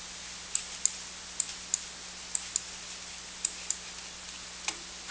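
Computer mouse button clicked about once a second, each click a quick double tick of press and release, as the photos are paged through.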